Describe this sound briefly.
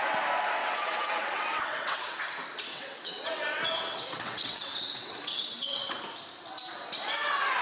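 Live basketball game sound echoing in a gym: the ball bouncing on the hardwood court, with voices of players and spectators.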